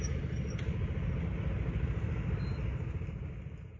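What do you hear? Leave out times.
Motorcycle engines idling and running together in street traffic, a steady pulsing engine sound.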